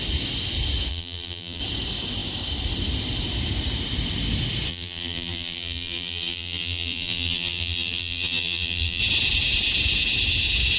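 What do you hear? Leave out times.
Insects calling: a steady high drone.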